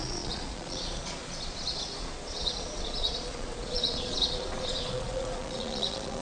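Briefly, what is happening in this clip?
Small birds chirping over and over, faintly.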